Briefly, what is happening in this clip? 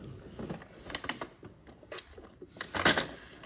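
Irregular clicking, knocking and clattering of hard plastic as toy garbage trucks' lifting arms are worked by hand and small plastic wheelie bins are tipped and set down on a wooden floor.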